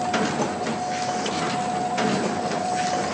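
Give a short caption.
Paper bowl forming machine running at speed: a fast, even rhythm of mechanical clacks and knocks over a steady whine at one pitch.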